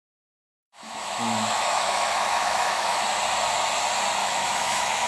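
Hair dryer blowing air, coming in about half a second in and then running steadily.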